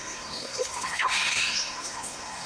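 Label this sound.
birds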